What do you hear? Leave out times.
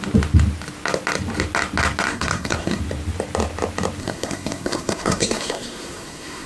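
Fingernails scratching over a plastic paddle hairbrush, across its back and its bristles, in long runs of rapid small clicks.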